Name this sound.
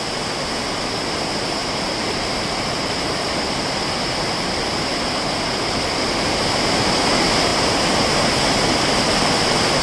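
insect, waterfall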